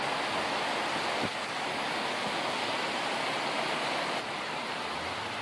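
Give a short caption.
Heavy rain falling steadily over the city, an even hiss with no break.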